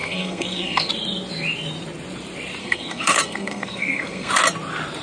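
Small crab shells cracking as they are sliced against a boti, the upright curved cutting blade. A few sharp crunches, the loudest about three and four and a half seconds in.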